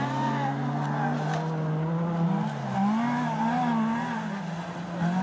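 Engines of 1600 cc class autocross cars racing on a dirt track, revving hard: a long climb in pitch, then the revs wavering up and down as the drivers work the throttle through the bends.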